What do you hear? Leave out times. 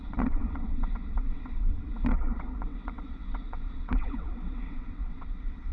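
Wind rumbling over a roof-mounted camera on a moving Škoda 21Tr trolleybus, with running noise underneath.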